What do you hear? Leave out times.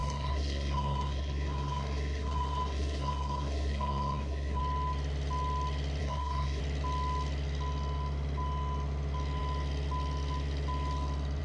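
JLG 150HAX boom lift's alarm beeping steadily at one high pitch over its running engine.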